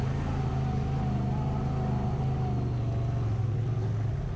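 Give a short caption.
Side-by-side UTV engine running under way on an off-road trail, its note steady but stepping up and down in pitch a few times as the throttle changes.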